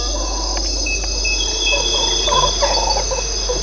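Red howler monkey calling in short hoarse bursts, starting about halfway through and growing stronger near the end, over a steady insect chorus.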